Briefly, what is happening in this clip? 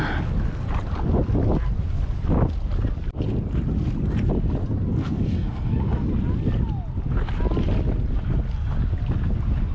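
Strong wind buffeting the microphone in a steady low rumble over choppy lake water, with water splashing at a paddleboard a few times.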